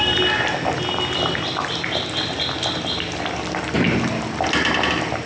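Fish curry bubbling gently in a wok as a spatula moves through the gravy with light scrapes and taps. Faint repeated high chirps sound in the background, with a brief louder sound about three and a half seconds in.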